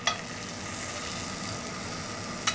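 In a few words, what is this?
frying food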